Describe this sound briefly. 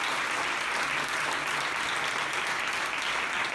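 Audience applauding, a dense, steady ovation from many hands clapping at once at the close of a speech.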